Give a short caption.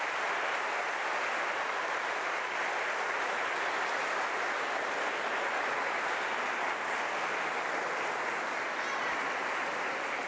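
Audience giving a long, steady round of applause.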